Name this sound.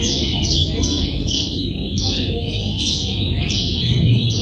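birdsong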